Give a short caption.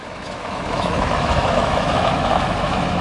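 Pickup truck's 5.3-litre V8 running, with wind buffeting the microphone.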